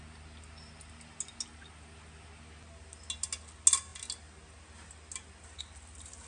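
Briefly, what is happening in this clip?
Stovetop cooking.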